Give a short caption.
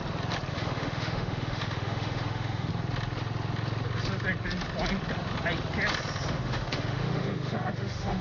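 Bajaj Pulsar 135's single-cylinder engine running steadily as the motorcycle rides over a dry dirt track, with road and wind noise on the rider's onboard microphone.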